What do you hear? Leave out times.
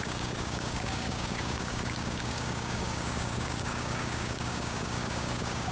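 Steady hiss and low hum from an old home-video camcorder recording, with faint scattered clicks and scuffs as a small dog moves about on gravel.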